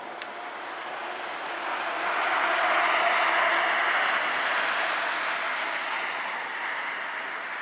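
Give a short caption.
Distant jet engine noise from a four-engined Airbus A380 on the runway.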